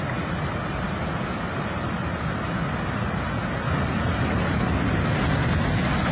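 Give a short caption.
Tsunami seawater rushing and surging over flooded shoreland.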